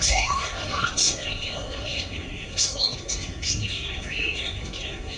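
Birds chirping in the background: scattered short, high calls, with a few faint clicks about two and a half seconds in.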